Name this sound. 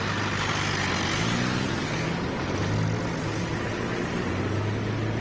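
truck engine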